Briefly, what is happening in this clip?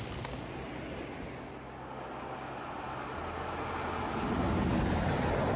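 An engine passing by.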